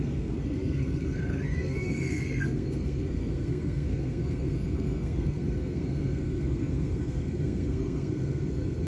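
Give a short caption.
Steady low drone of an airliner's jet engines and rushing air, heard inside the cabin in flight.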